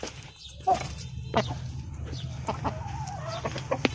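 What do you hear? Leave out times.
Aseel chickens clucking in short calls at intervals.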